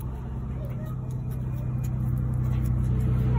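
A motor vehicle's engine running, a steady low hum that grows gradually louder.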